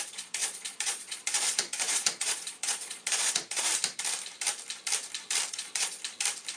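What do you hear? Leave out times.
Hamann Manus Model R mechanical calculator being hand-cranked through an automatic division, its gears, registers and carriage making a fast, regular run of clicks as the quotient digits fill in one by one.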